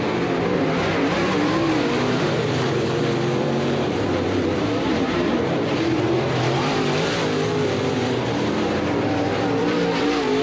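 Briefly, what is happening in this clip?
Several dirt-track race cars' engines running hard around a dirt oval, loud and continuous, their pitch rising and falling as the cars accelerate down the straights and lift for the turns.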